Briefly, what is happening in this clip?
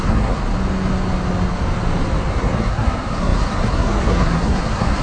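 Suzuki GSX-S1000 inline-four motorcycle engine running at a steady cruising speed, one even tone throughout, with a heavy rush of wind and road noise over the microphone.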